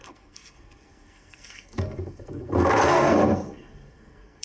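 Kitchen handling noise: a loud scraping rub lasting about a second and a half, then a sharp click near the end.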